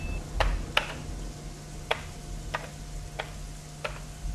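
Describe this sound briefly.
Keys of a retro home-computer keyboard pressed one at a time: about ten separate, unevenly spaced clicks.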